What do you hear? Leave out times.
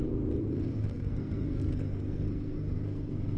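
BMW R100 air-cooled boxer twin running under way, its revs rising and falling through the gears.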